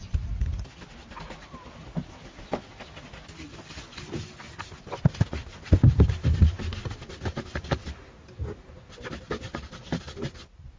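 Hand painting on a mud-plastered wall: a brush and hands scraping and tapping against the dry surface, a run of quick clicks and rubs with a few louder thumps about five and a half seconds in, cutting off suddenly near the end.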